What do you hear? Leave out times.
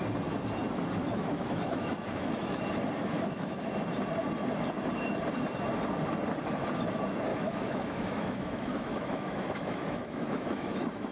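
An Oigawa Railway train running along the track: a steady rumble of wheels on rail.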